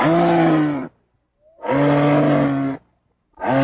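Moose calling: two calls of about a second each with a short gap between them, and a third beginning near the end.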